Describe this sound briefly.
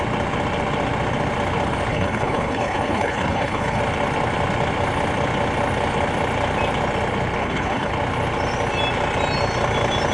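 Detroit Diesel Series 60 engine of a 2001 MCI D4000 coach running, heard from inside the bus.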